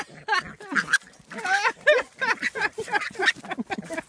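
An animal giving a rapid run of short, high-pitched cries, several a second, loudest at the very start.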